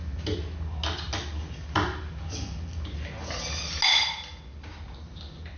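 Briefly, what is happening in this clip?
Small metal parts clicking and tapping as screws and a gimbal mount plate are handled and fitted to a multirotor frame.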